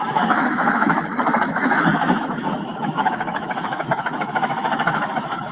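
Robinson R44 helicopter's piston engine and main rotor running as it lifts off and comes low toward the microphone, overpitched on takeoff so that its rotor RPM is decaying.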